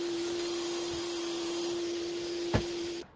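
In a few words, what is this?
vacuum cleaner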